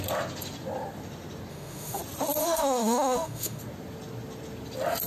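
Grooming scissors snipping a few times through thick dog hair. About halfway through comes one wavering, pitched vocal call a little under a second long, the loudest sound here.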